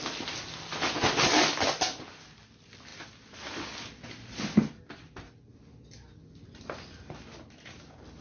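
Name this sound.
bubble wrap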